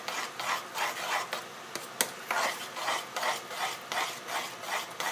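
Spoon scraping and stirring thick, sweetened mung bean paste against the sides and bottom of an aluminium pot in rhythmic strokes, about three a second, as the paste is cooked down to a dry, stiff filling. A sharper click comes about one and a half seconds in.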